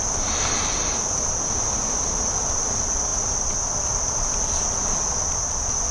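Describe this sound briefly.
Insects in the woodland, crickets or similar, keeping up a steady, unbroken high-pitched drone, with a low background rumble underneath.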